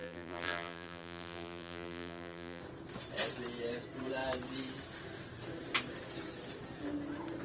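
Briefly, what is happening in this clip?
Low background voices with five sharp clicks scattered through.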